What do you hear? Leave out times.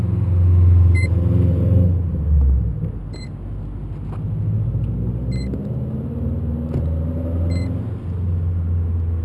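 Cars passing on the street.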